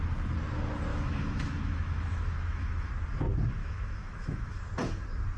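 Ford 6.7 L Power Stroke V8 diesel idling steadily from a cold start, a low even rumble. Two sharp knocks cut in, about three and four and a half seconds in.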